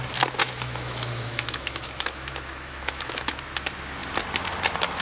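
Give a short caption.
A dried rabbit skin crackling with irregular sharp clicks as gloved hands bend it and turn it inside out: the pelt has gone too dry and stiff.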